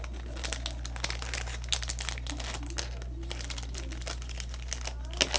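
Close-up crinkling, rustling and irregular clicking as LEGO spinner pieces and their packaging are handled right at the microphone, over a steady low hum.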